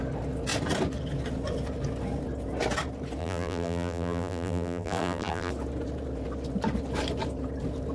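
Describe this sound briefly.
Dishes being washed: pots, pans and cutlery clinking and clattering against each other at irregular intervals, over a steady low hum.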